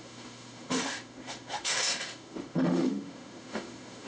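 A few separate clatters and knocks of hard objects being handled, the loudest about three seconds in.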